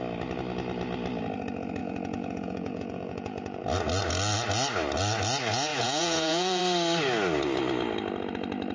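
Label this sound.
chainsaw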